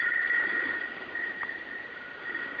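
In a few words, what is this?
man's voice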